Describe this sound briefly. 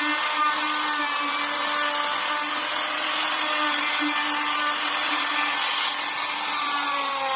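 Hand-held electric trim router running as it cuts a carved pattern into a wooden panel, its high motor whine dipping and wavering in pitch as the bit is loaded.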